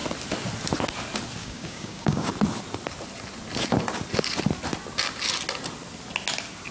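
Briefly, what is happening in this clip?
Kitten eating dry kibble from a plastic bowl: irregular sharp crunches and clicks.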